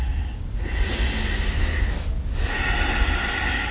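A woman breathing audibly, two long, even breaths.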